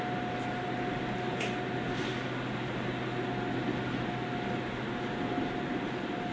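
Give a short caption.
Steady electrical hum with a held whine and fan-like hiss from a JR 103 series electric train's onboard equipment, heard inside the car while it stands without moving.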